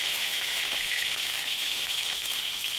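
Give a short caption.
Water dripping and splashing as soaked pieces of dried grass carp are handled and rinsed in a bamboo basket, with scattered small knocks.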